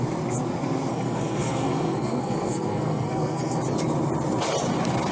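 Steady road and engine noise of a car driving, picked up by a dashcam inside the cabin. Near the end comes a sudden burst of noise and then a sharp knock, as a collision happens on the road ahead.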